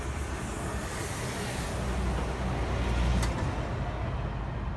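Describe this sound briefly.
City street traffic: cars and a coach bus driving past.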